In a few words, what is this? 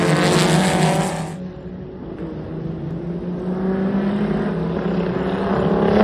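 race car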